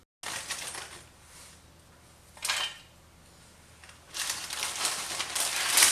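Rustling and light clattering handling noises. There is a short sharp clatter about two and a half seconds in, then a longer stretch of rustling that peaks near the end.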